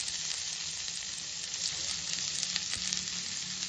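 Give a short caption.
Hot ghee in a kadai sizzling as grated carrots go in on top of fried cashews and raisins.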